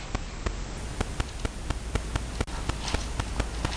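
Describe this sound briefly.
Amplified recorder audio: a steady loud hiss with frequent small clicks and taps. It is played as an EVP in which the uploader hears a voice saying 'again'.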